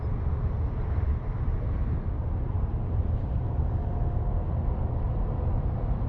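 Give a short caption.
A steady low rumble of outdoor noise, with no clear individual sounds in it.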